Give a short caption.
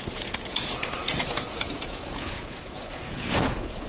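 Footsteps and rustling through dry leaf litter.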